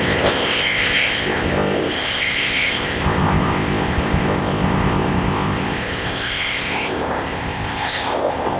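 Cursal TRV 2000 roller-feed optimizing crosscut saw line running steadily, its feed rollers and conveyor working, with brief high squeals a few times and a couple of short sharp sounds near the end.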